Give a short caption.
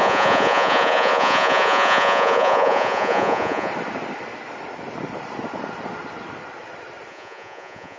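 Two passenger trains hauled by Siemens Krauss-Maffei class 120 "HellasSprinter" electric locomotives pass one after the other, each a loud rush of wheel-on-rail noise that builds up and fades away. The first pass cuts off suddenly, and a few sharp clicks come before it.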